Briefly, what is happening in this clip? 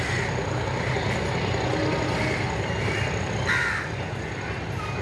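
Diesel locomotive engine running with a steady low drone as it slowly hauls a rake of coaches through the station, the coaches rolling along the track.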